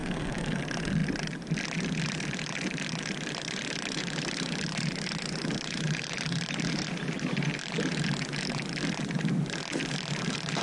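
Spinning reel being wound in, its gears ticking evenly about three times a second as line is retrieved.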